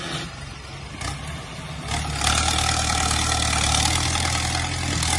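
Mahindra Arjun tractor's diesel engine running under load as it pulls a fully loaded trolley, with a steady low note that grows louder about one and a half seconds in.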